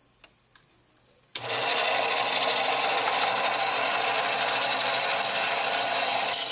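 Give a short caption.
A Precision 2000 glass-cutting bandsaw.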